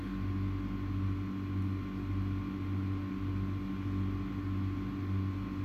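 Loud steady drone of running machinery: a deep hum that pulses about three times every two seconds, with a thin steady whine above it.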